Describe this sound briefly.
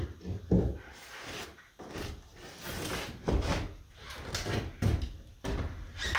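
Irregular wooden knocks and thuds from work on roof boards and rafters.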